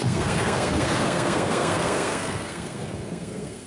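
Shallow sea waves washing in over a sandy beach: a rush of water that is loudest in the first couple of seconds, then fades as the wash spreads out.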